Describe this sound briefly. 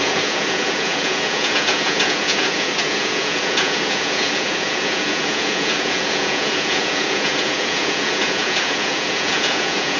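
A State Railway of Thailand British Rail Class 158-derived Sprinter diesel railcar running steadily along the track, heard from inside the train: a continuous running noise of wheels on rail and the train underway, with a few sharp clicks.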